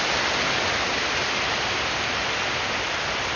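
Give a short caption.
Steady rushing hiss of sea surf that swells gently in loudness and eases off again.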